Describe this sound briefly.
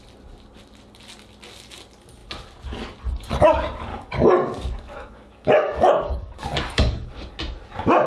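Siberian husky barking and vocalizing in a run of short pitched calls.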